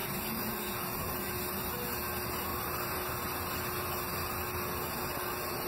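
Ceiling fan running: a steady whir with a faint constant hum underneath.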